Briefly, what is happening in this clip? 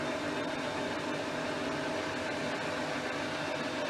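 Dean Smith & Grace 1307 gap bed lathe running with its carriage under power feed along the bed (Z axis): a steady mechanical running noise with a few held tones from the gearing.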